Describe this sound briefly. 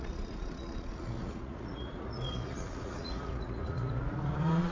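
E-bike electric motor whining under way over a steady rumble of wind and tyre noise.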